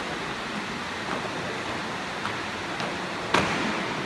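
Steady hiss of hall noise with a few faint taps, then about three and a half seconds in one sharp, loud stamp with a short echo: a marching squad bringing their boots down together as they step into an at-ease stance.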